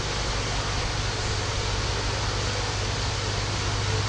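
Steady fan-like machinery hum with an even hiss, unchanging throughout.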